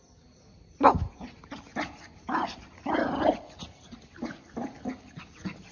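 Small dog barking in play: a brief whine at the start, then an irregular run of short barks and growls. The loudest bark comes about a second in.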